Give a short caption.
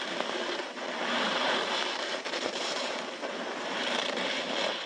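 Hands squeezing and crushing loose cornstarch in a plastic tub.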